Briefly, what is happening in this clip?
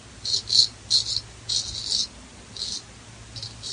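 Gold Dollar 800 straight razor scraping through lathered stubble on the chin and neck.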